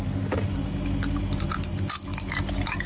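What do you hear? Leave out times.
Frozen ice cubes crunching, cracking and scraping in quick, irregular snaps, with a steady low hum underneath.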